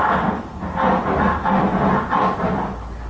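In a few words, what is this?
saw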